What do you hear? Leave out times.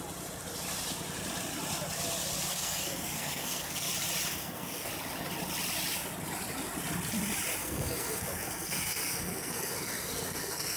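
Rushing floodwater.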